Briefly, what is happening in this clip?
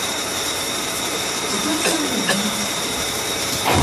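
Steady hum of a JR West 105 series electric train standing at the platform.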